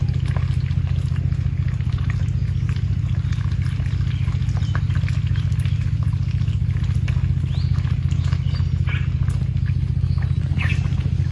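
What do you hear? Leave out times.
A steady low hum with a few faint, short animal calls scattered over it.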